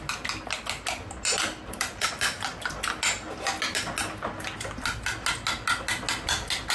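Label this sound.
whisking utensil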